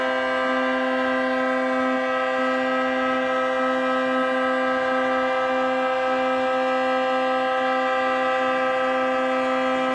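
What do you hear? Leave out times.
Several barge horns sounding together in one long, unbroken blast.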